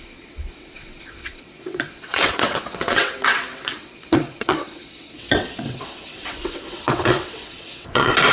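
Plastic tableware being handled: a lunchbox and a spoon with a snap-on cover clicking and knocking against each other and the table. The clicks come irregularly, about a dozen, with a denser run near the end.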